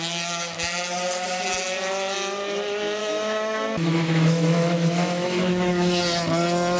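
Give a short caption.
Peugeot 306 Maxi's four-cylinder racing engine at high revs under hard acceleration, its pitch climbing steadily.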